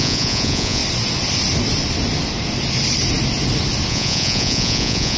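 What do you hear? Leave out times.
N700A Shinkansen train pulling out and gathering speed as its cars slide past.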